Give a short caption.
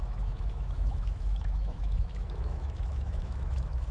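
Water from a tiered garden fountain splashing and trickling steadily, with a low rumble underneath.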